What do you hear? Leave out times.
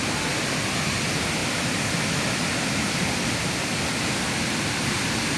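Fast river and waterfall rushing: a steady, even noise of white water that does not change.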